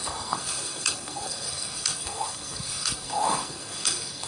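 Timer ticking sharply once a second, five even ticks, counting out the seconds of a timed hold.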